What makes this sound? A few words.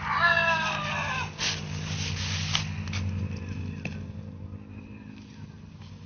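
rooster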